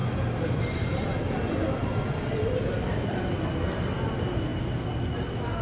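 Steady shopping-mall ambience: a murmur of distant voices over a continuous low rumble, with a faint high steady tone.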